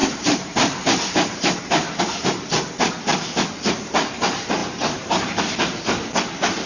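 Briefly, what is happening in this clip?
BR Standard Class 7 'Britannia' Pacific No. 70013 Oliver Cromwell working hard.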